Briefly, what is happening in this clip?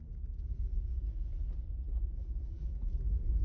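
Car driving, heard from inside the cabin: a steady low rumble of engine and road.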